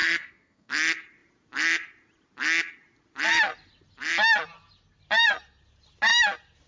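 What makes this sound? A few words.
duck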